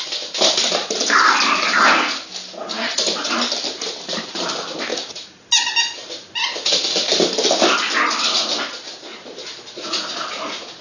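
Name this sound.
puppy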